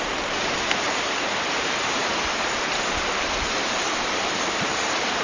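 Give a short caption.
Shallow river water rushing over a stony bed, a steady hiss of flowing water.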